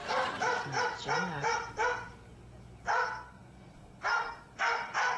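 A dog barking: a quick run of short barks over the first two seconds, then four more, spaced out.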